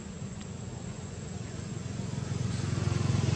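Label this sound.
vehicle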